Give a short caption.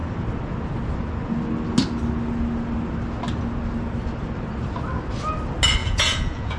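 Stainless steel roll-top chafing dish lids being swung open on their hinges.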